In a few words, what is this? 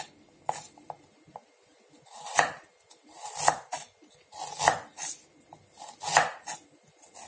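knife cutting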